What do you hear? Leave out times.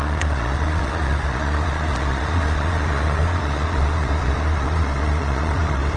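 Steady low rumble of wind and road noise from riding along the road.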